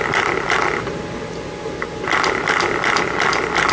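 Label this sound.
stepper motor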